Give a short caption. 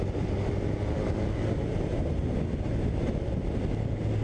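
Suzuki GSX1400's inline-four engine running at a steady cruise, under a heavy rush of wind over the microphone.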